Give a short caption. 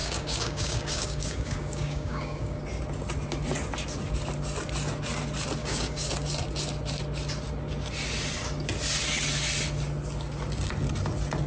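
Knife sawing through the crisp crust of a freshly baked filled pastry in a metal baking tray: scraping, crackling strokes.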